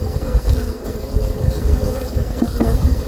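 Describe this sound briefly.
Honeybees buzzing around an open hive, a steady hum, with a few light wooden knocks as a new frame is handled and lowered in among the others.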